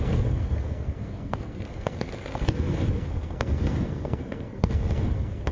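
Aerial firework shells bursting overhead in close succession: a string of sharp bangs over a continuous low rumble of booms and their echoes.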